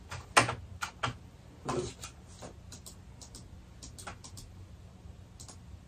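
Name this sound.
computer mouse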